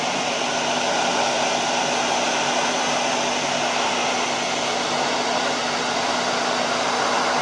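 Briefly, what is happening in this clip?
Hair dryer blowing steadily, with a constant hum under the rush of air, heating the edge of a laptop screen to soften the glue that holds the display.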